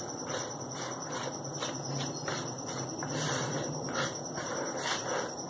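A hand mixing and rubbing ghee into dry flour and semolina in a plastic bowl: soft, irregular rustling strokes about every half second, over a steady high-pitched whine.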